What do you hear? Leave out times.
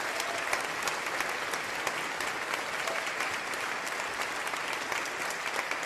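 Audience applauding steadily.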